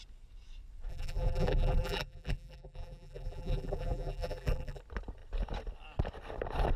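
Action camera being handled and moved: rubbing on its housing and mount with several sharp knocks, the loudest a bit under two and a half seconds in, about six seconds in, and near the end.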